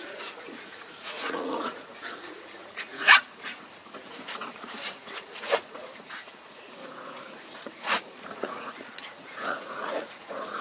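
Puppies play-fighting: low growls broken by several short, sharp yips, the loudest a little under three and a half seconds in.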